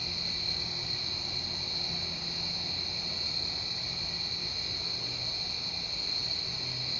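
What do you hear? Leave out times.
Night insect chorus: crickets trilling steadily at one high pitch.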